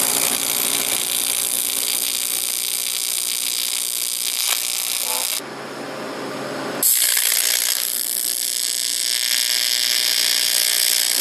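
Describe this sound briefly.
TIG torch welding aluminium plate: the arc's steady electric buzz and hiss, in several runs broken by two short pauses.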